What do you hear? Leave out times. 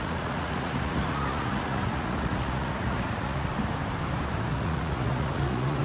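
City-centre street ambience: steady road traffic noise, with a vehicle engine's low hum rising now and then.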